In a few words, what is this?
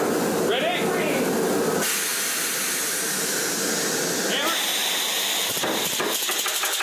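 pneumatic riveter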